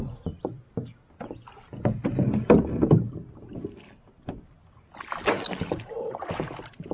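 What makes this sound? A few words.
canoe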